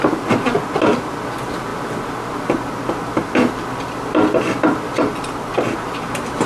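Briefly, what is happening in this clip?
Scattered light clicks and metallic taps as a large soldering iron and copper solder wick work the tacked-down lugs of an old multi-section can capacitor against a tube amp's metal chassis, desoldering it. The taps are irregular.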